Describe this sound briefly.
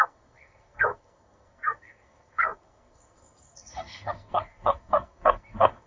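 Chinchilla squeaking.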